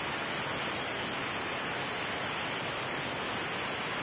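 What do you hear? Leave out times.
Makita M0900B angle grinder running at full speed with its disc grinding down a protruding weld on steel plate: a steady, loud hiss of abrasive on metal over the motor's high whine. The speed holds steady as the disc is pressed into the work, with no bogging down.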